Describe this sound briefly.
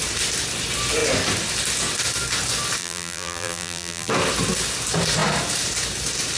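Ribeye steak sizzling in a hot skillet: a steady crackling hiss.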